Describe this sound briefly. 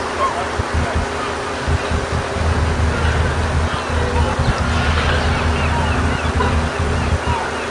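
Outdoor wind buffeting a sock-covered microphone as a fluctuating low rumble.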